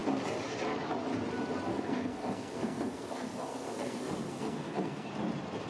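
Big Thunder Mountain Railroad mine-train roller coaster running along its track, heard from on board: a steady, loud rattle and clatter of the cars and wheels as the train runs through a rock tunnel.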